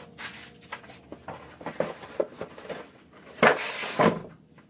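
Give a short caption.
Large cardboard shipping box being handled, folded and carried away.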